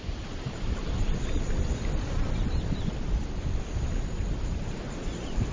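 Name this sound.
birds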